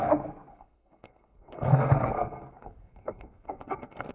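1972 Ski-Doo TNT 440 snowmobile's two-stroke twin engine revving in two bursts, about two seconds apart, dropping away almost to nothing in between. Scattered clicks and rattles follow.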